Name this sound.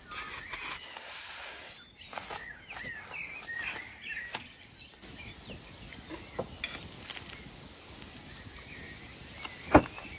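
knife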